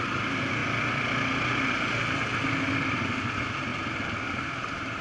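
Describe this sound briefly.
Off-road motorcycle engine heard from on board the bike while riding a rough trail, swelling and easing in waves as the throttle opens and closes.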